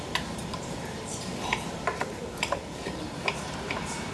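Metal spoon clinking and scraping against tableware bowls while eating and stirring, about eight short sharp clinks, over a steady low background hum.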